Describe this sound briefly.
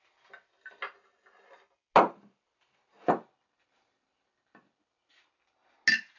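The iron, wedge and body of an old wooden shoulder plane being handled and set down on a wooden workbench: a handful of sharp knocks and clicks of metal and wood.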